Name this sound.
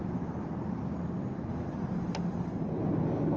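traffic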